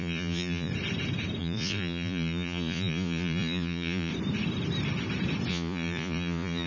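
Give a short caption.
Outdoor ambience with bird chirps, a continuous high-pitched thin whine and a low rustling haze.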